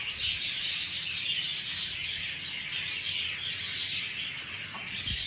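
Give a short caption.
A flock of Fischer's lovebirds chattering continuously: a dense high twittering broken by frequent short, shrill chirps.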